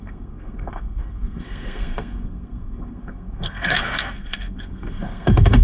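Drinking from an aluminium energy-drink bottle-can, then its plastic screw cap scraping and clicking as it is twisted shut about three and a half seconds in. A short, dull low thump comes near the end.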